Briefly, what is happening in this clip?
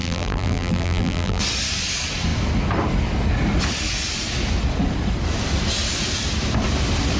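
Southern Railway U class 2-6-0 steam locomotive pulling away with its train.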